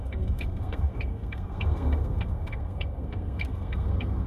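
Volvo semi truck's diesel engine running at low speed, heard from inside the cab as a steady low rumble, with a light regular ticking about three times a second.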